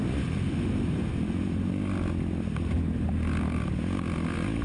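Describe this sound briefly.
A racing quad's engine running hard at high revs, the pitch rising and falling as the rider works the throttle around the dirt track. Clatter and scraping from the rough ground come through alongside it.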